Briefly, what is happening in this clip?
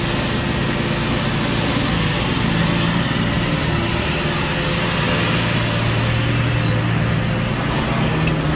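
Hitachi Zaxis 470R hydraulic excavator's diesel engine running steadily.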